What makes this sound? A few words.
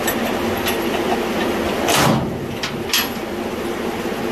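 metal hitch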